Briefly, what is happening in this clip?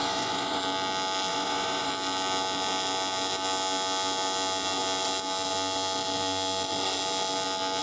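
AC TIG welding arc buzzing steadily on oil-soaked cast aluminum, laying filler into a crack in a diesel engine's valve cover.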